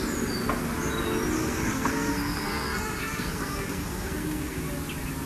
Scarborough UK - Scarborough Road Races 2017 ...
Cock o' the North Road Races ... Oliver's Mount ... Senior motorcycle practice ...
24 June 2017, 10:15